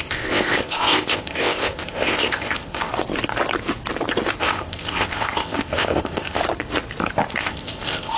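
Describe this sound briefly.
Close-miked eating: crisp crunching bites and chewing of crumb-coated fried snacks.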